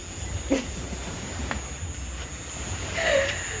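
Low outdoor rumble with a thin steady high tone, broken by two brief vocal sounds: a short falling one under a second in and another shortly before the end.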